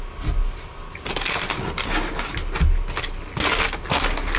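Paper food wrapper crinkling as fingers dig through chicken wings, in two spells of crackling, about one and a half seconds in and again about three and a half seconds in, with soft bumps of handling underneath.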